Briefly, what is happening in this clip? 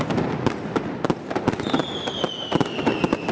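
Mascletà: a dense, unbroken barrage of firecracker and salute bangs.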